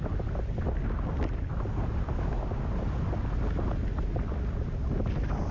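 Heavy wind buffeting the microphone over the rushing and crackling splash of spray from a windsurf board planing fast across the water. A faint high steady whistle joins near the end.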